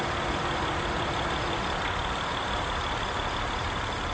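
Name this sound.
car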